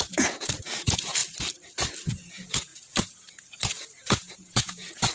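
Khukuri blade chopping at the base of a thin, dry sapling: a string of sharp, irregular strikes, about two a second.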